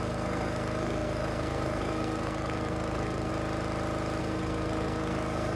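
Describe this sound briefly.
Honda-engined Craftsman pressure washer running steadily under load, its small engine running at an even pitch while water sprays from the wand.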